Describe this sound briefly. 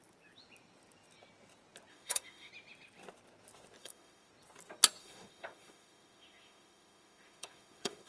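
Scattered sharp metallic clicks and clinks as a threaded steel winch-cable end fitting is handled and its two halves fitted together in locking pliers.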